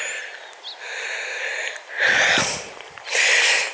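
A walker breathing heavily close to the microphone: three loud breaths, the first at the start and two more in the second half.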